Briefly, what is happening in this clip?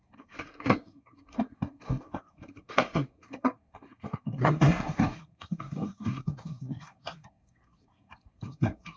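Handling noise of a plastic mini football helmet and its cardboard box: a string of short knocks and rustles.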